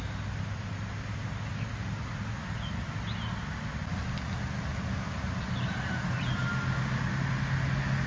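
Steady low engine hum with a few faint, short, high chirps.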